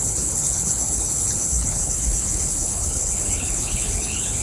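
Steady high-pitched drone of insects in the trees, with faint bird chirps coming in after about three seconds and a low rumble underneath.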